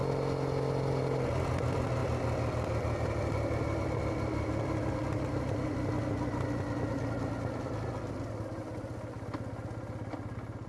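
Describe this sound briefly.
A Triumph Bonneville T214's parallel-twin engine through its aftermarket TOGA exhaust, heard from the motorcycle while riding at a steady pace.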